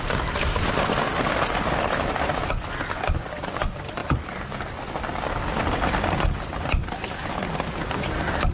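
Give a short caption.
Steady rain falling on a wet outdoor stall, with sharp knocks of a heavy knife chopping skipjack tuna on a wooden board.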